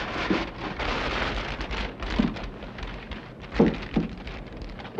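Brown paper grocery bag rustling and crinkling as it is shaken open and filled on a shop counter, with a few light knocks about four seconds in.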